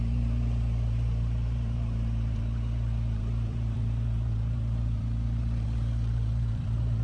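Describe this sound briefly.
A car engine running close by.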